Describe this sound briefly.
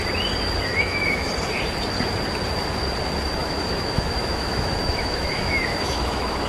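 Woodland ambience.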